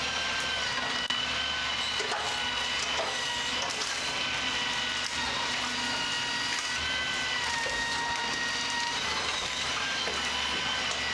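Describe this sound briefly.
Grapple truck's engine and hydraulics running steadily under load, a high whine that dips in pitch a few times as the boom and grapple work, with branches cracking and splintering as the grapple crushes and loads them.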